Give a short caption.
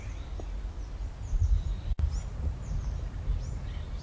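Steady low outdoor rumble with faint, scattered high chirps of small birds throughout.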